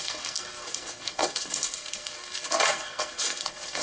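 Thin plastic model-rocket parachute being rolled up by hand, with soft, scattered crinkling and rustling and a couple of slightly louder rustles.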